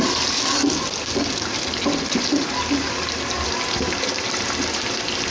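Chicken pieces sizzling in hot oil in a frying pan, a steady frying hiss. A few sharp clicks of the turner against the pan as the pieces are lifted out.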